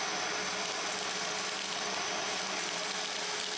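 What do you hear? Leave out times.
A few soft clicks and knocks.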